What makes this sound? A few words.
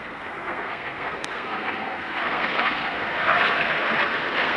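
jet aircraft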